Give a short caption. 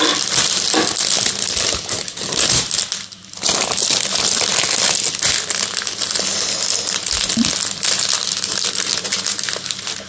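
Clear plastic packaging crinkling and rustling as hands handle sealed bags of diamond-painting drills, the tool-kit zip bag and a plastic-wrapped canvas.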